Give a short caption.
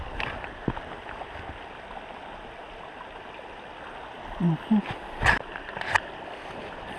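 Steady rush of a small rocky creek.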